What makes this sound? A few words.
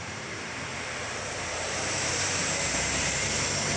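truck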